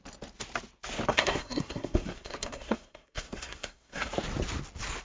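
A shoulder strap being clipped onto a soft carry case and handled: irregular small clicks and clinks from the strap hooks, with rustling of the strap and case fabric.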